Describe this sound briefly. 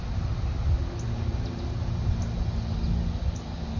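Golf iron striking a ball off the tee.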